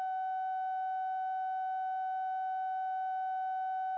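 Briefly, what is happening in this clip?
Steady single-pitch test tone from a videotape's bars-and-tone line-up leader, with faint overtones.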